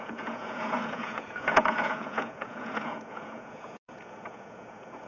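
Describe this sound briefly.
Sewer inspection camera's push cable and camera head being pulled back up out of the drain pipe, rattling and scraping with irregular clicks.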